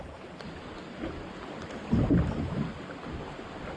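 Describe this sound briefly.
Oars of a drift boat being rowed.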